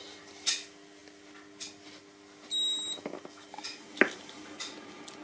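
Anycubic Photon resin 3D printer's buzzer giving one short high beep about two and a half seconds in as the printer powers up, over a faint steady hum, with a few soft clicks.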